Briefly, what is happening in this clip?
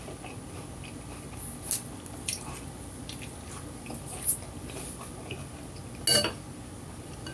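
A spoon clinking against a cereal bowl.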